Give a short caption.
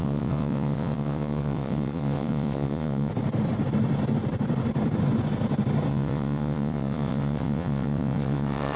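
Diamond DA40 light aircraft's engine and propeller running steadily, heard inside the cabin while taxiing.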